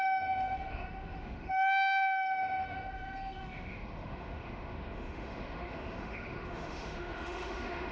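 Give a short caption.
Indian Railways express train.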